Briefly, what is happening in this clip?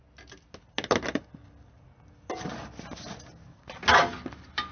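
Nylon zip ties being pulled tight with a rasping ratchet.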